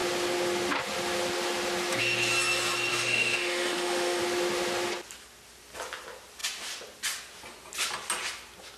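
Steady hum and hiss of workshop machinery around a table saw, which stops abruptly about five seconds in. Then come a few light clicks and taps as a steel rule and a pencil are set against the wood.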